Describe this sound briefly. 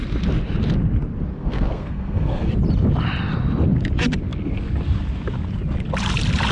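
Wind on the microphone and choppy water lapping against a plastic kayak hull, a steady low rush with scattered small knocks.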